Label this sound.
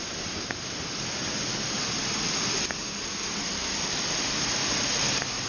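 waterfall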